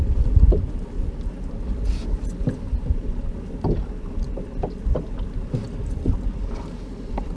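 A small fishing boat on the water, with a low rumble and scattered light knocks and clicks at irregular times.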